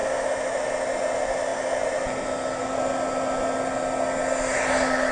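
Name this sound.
heat gun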